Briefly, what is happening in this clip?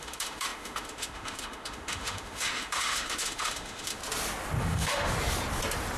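Esbit stainless-steel folding grill being unfolded and set up by hand: metal panels clinking and clattering, with a few sharper knocks.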